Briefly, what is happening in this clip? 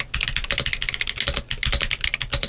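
Fast, continuous typing on a Monsgeek M1 mechanical keyboard with Gazzew U4T tactile switches in an FR4 plate and Akko ASA-profile keycaps. The case has had a force break mod, with the tape removed and the foam left in. The keystrokes run densely, with a couple of brief pauses.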